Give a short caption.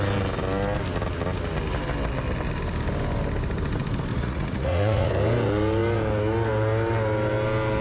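Two-stroke scooter engines under way through traffic, running as a steady drone under wind noise.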